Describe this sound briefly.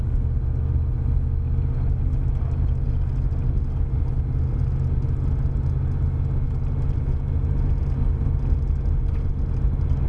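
Steady low rumble of a GMC with a Chevrolet 305 small-block V8 driving at an even pace, engine and road noise heard from inside the cab.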